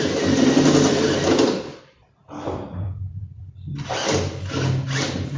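Power drill turning a 4–12 mm step drill bit through the sheet-metal fender, cutting a mounting hole: one run of nearly three seconds, a short stop, then a second run near the end.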